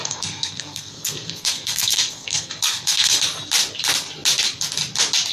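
Mustard seeds popping and spluttering in hot oil in a steel wok for a tempering: irregular sharp pops, several a second.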